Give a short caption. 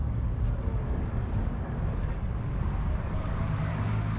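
Road traffic noise: a steady low rumble of motor vehicles.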